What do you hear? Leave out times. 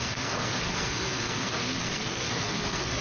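Raw ground-meat burger patties and eggs sizzling on a hot flat-top griddle, a steady frying hiss.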